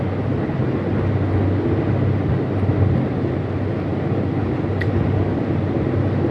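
Wall-mounted air conditioner running with a steady low hum and rush of air, with one faint click about four and a half seconds in.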